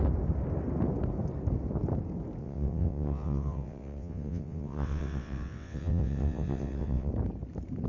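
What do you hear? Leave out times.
Wind and rain buffeting the microphone in a rainstorm.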